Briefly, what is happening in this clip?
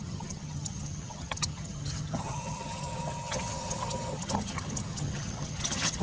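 Macaque handling a crinkly plastic snack bag: scattered rustles and crackles.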